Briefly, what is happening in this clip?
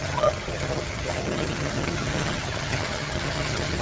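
Strong wind buffeting the microphone in a steady low rumble, with surf washing onto the beach behind it.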